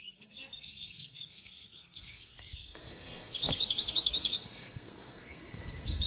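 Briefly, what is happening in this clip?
Birds chirping.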